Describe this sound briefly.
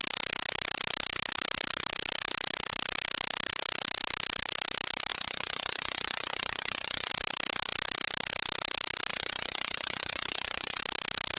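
Steady, even hiss with no distinct sounds in it: recording noise. The distant vehicles' engines are not heard.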